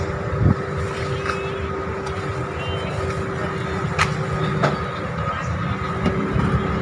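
A steady motor hum with a low rumble underneath, broken by a few short clicks.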